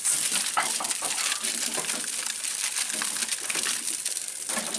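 Aluminium foil crinkling and rustling as a foil-wrapped brisket is handled and slid onto a smoker's wire rack, with many small clicks and clinks.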